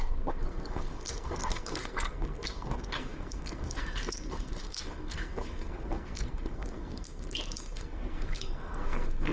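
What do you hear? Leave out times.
Whole cooked prawns being eaten: shells cracking and crunching as they are pulled apart and bitten.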